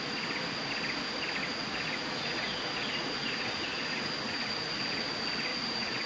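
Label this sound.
insect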